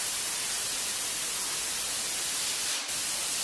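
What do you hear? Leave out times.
Compressed air hissing from a blow gun in two long blasts.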